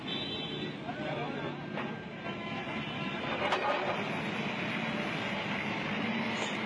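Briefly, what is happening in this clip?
Forklift engine running as the machine drives forward.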